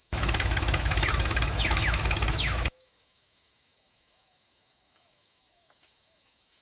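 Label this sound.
tractor engine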